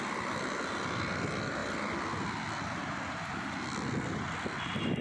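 Steady roar of wind on the microphone mixed with busy road traffic, heard from a moving bicycle.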